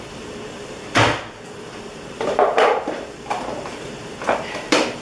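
Kitchen utensils and cookware knocking and clinking: one sharp knock about a second in, then several lighter clinks.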